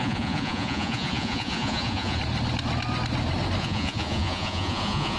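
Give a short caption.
Hino diesel engine of a wooden tug boat running steadily under load while towing a large log, with two stretches of harder, faster pulsing.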